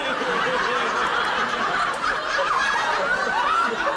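Stand-up comedy audience laughing at a punchline, many voices at once.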